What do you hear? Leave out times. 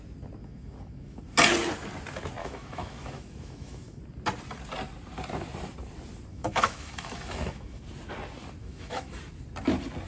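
A series of separate scrapes, crunches and knocks of snow being shovelled and packed against a plastic drawer unit with a plastic snow shovel.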